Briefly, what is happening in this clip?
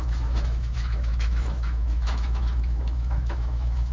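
Engine of a Badger 6x6 off-road truck running under load on a rough trail, a heavy low rumble whose note drops and rises a few times, with frequent knocks and rattles from the body.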